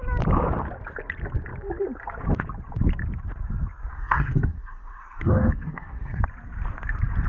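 Swimming-pool water churning and bubbling around a GoPro Hero4 Session camera held underwater, heard muffled through the submerged camera. The sound surges and fades about once a second as the swimmer's arms stroke through the water.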